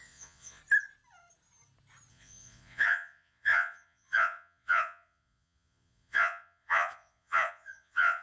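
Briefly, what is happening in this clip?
A dog barking.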